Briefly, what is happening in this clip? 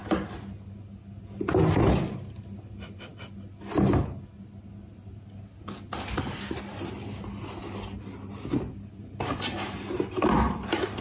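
Cardboard boxes rustling, scraping and knocking as a cat paws at them and shoves its head inside.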